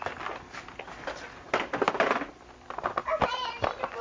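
Children's voices, with a series of short plastic clicks and knocks as a Nerf blaster is set down on a table and another is picked up.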